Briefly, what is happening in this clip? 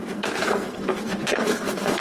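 Brown kraft paper wrapping and paper parts bags being unwrapped and handled: irregular crinkling and crackling throughout.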